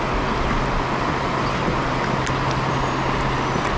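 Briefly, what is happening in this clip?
Steady rushing noise of river water and wind on an action camera's microphone as a kayak drifts, with a faint low steady hum through most of it and a few faint clicks.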